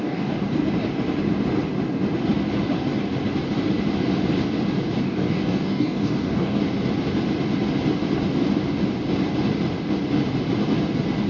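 Steady cabin noise inside a Boeing 737-800 on its landing approach: the even rumble of its CFM56-7B turbofan engines and the air rushing past the fuselage.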